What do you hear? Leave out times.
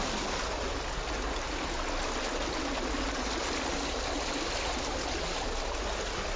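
Shallow, fast stream rushing over stones, a steady wash of flowing water, with wind rumbling on the microphone and scattered short splashes.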